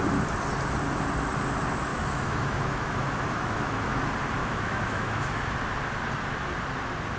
Moletai, Lithuania, soundscape at resort
spa hotel, some traffic...and forest